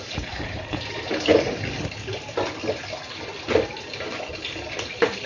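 Water splashing and a scrub brush on a metal tabletop gas stove as it is washed, with a few light knocks as the stove and its burner parts are handled.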